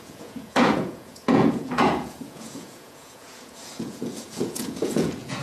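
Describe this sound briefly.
A few sharp knocks and thumps on wood as a capuchin monkey and a cat scramble and play around a wooden playhouse.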